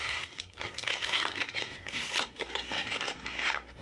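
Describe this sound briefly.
Paper wrapping crinkling and rustling in irregular bursts as a wrapped parcel is opened by hand.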